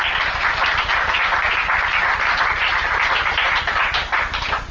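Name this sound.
applause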